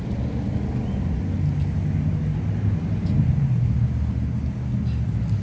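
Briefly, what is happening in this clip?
Low, steady rumble of vehicle engines and road traffic, its hum shifting in pitch now and then.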